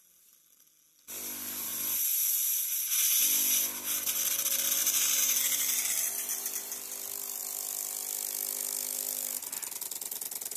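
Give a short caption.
De'Longhi ESAM 2200 bean-to-cup coffee machine running.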